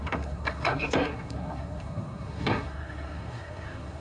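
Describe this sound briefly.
Ferris zero-turn mower engine.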